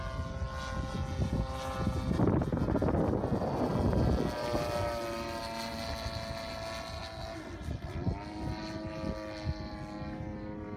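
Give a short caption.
Desert Aircraft DA-60 single-cylinder two-stroke gasoline engine of a large radio-control aerobatic plane swinging a 24x8 propeller overhead.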